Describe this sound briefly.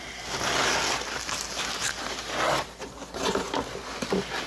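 Packaging being handled: irregular rustling and crinkling, with a few sharp clicks and taps.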